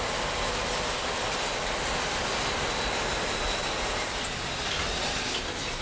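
Large tractor pulling a multi-row White planter through the field, running with a steady mechanical rumble, with a few short clicks near the end.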